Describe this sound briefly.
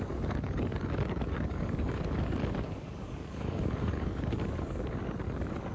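A moving ATV: loud wind buffeting the microphone, with the engine running underneath.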